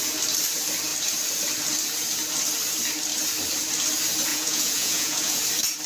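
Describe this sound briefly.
Small sheet-fed offset printing press running.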